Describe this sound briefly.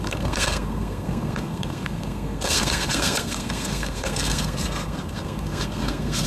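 Scissors cutting through a plastic courier mailer bag and its paper shipping label, the plastic crinkling as it is handled.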